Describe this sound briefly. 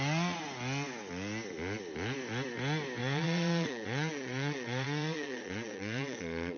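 Two-stroke chainsaw cutting into a tree stump, its engine pitch dropping and rising again over and over as it bogs down in the cut and revs back up.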